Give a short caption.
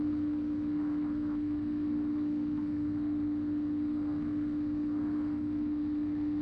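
Electric motor and propeller of a Ranger2400 RC plane running at a constant throttle, heard from the camera mounted on the plane: a loud, even hum at one pitch that does not change speed.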